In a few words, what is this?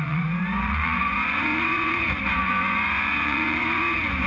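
race car engine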